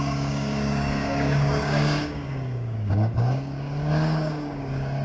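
BMW car's engine running hard as it drifts in circles on loose dirt, held at fairly steady high revs. About three seconds in, the revs drop sharply and then climb again.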